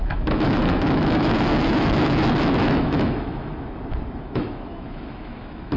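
Fireworks finale: a loud, dense barrage of bursting shells and crackle that stops about three seconds in, followed by two last single bangs and a fading rumble.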